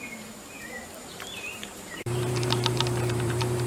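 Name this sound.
chirping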